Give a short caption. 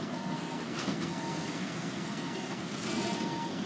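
A road milling machine and dump truck running.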